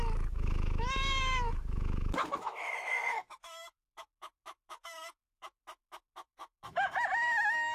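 A cat meowing twice, each meow rising and falling in pitch. Then a rooster clucks in a quick run of short notes and crows once with a long held call about seven seconds in.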